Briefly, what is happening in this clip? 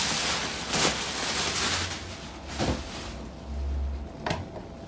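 Plastic bubble wrap rustling and crinkling in bursts as it is pulled off a laptop and folded, with a few sharp knocks as the laptop is handled on a table.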